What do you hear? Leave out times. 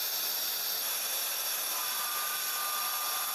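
Hwacheon F1300 friction stir welding machine with its spindle turning the pin tool as it stirs along an aluminium plate.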